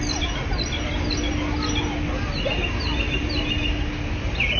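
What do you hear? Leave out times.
A songbird singing a long run of quick, repeated high chirps, many of them short downward sweeps or V-shaped notes. Under it a faint steady low hum breaks off a few times, over a background rumble of outdoor noise.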